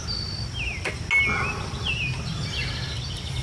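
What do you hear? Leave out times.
Metal clinks and clicks from a wrench and bolts on a small engine's ignition coil as its mounting bolts are taken out and the coil is handled.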